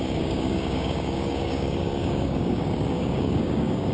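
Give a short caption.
Paramotor engine and propeller running steadily in flight, close to the pilot.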